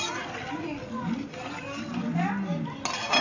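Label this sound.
sizzling pan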